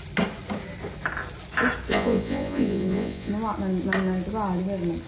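Metal slotted spatula scraping and tapping a non-stick frying pan, stirring grated coconut and whole spices as they roast in coconut oil with a soft sizzle. There are several sharp scrapes and clicks of metal on the pan.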